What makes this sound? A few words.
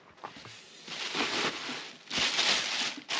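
packaging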